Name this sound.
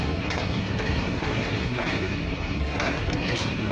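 train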